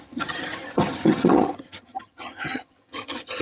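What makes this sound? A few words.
cordless drill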